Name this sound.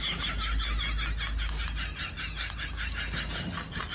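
laughter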